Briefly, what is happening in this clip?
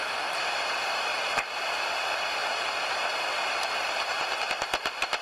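Daubenton's bat echolocation calls made audible by a bat detector: a steady hiss.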